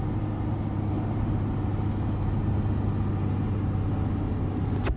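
1994 Dodge Ram pickup driving under power, its engine and road noise heard from inside the cab as a steady drone. About four and a half seconds in there is a sharp click, after which the drone drops off.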